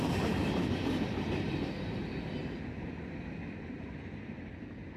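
Freight train's gondola cars rolling past over the rails with a clickety-clack rumble, steadily fading as the last cars go by and the train moves away.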